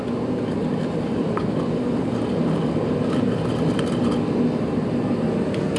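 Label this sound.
forge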